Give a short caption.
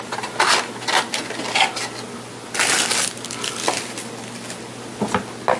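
Clear plastic shrink wrap crinkling as it is handled and pulled off sealed trading-card boxes: short rustles.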